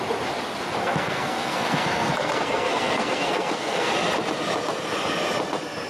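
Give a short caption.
Electric train passing over a level crossing, its wheels clattering over the rail joints in a run of sharp clicks.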